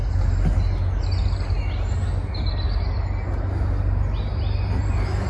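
Dawn outdoor ambience: faint birds chirping now and then over a steady low background rumble.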